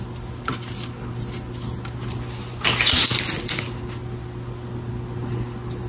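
Plastic measuring spoons on a ring clicking and rattling as they are picked up, in one brief cluster about three seconds in, with faint handling clicks around it. A low steady hum runs underneath.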